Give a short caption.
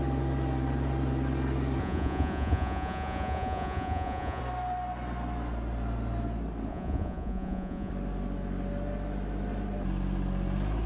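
RK 24 subcompact tractor's diesel engine running steadily at work.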